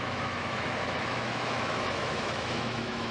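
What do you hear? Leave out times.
Two ÖBB Class 2016 diesel-electric locomotives running in tandem at the head of a freight train, approaching and drawing level. Their engines make a steady low hum that grows steadily louder as they near.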